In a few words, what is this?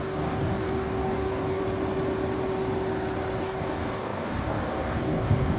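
engine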